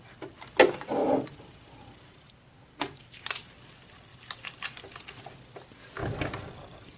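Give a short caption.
Irregular clicks, taps and knocks of a Brother LX3817 sewing machine's plastic body and parts being handled and moved about.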